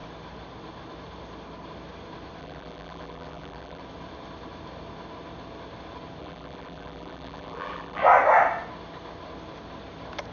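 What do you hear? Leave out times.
Dog barking in short bursts.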